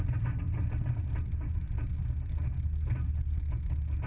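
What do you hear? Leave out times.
Vehicle driving on a gravel road, heard from inside the cab: a steady low rumble of engine and tyres, with frequent small ticks and rattles.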